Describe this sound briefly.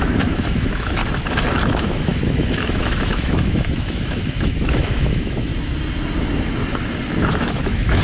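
Wind buffeting the microphone over the rumble of a mountain bike's tyres and suspension on a rough dirt trail at speed, with scattered clacks and rattles from bumps, one sharp one late on.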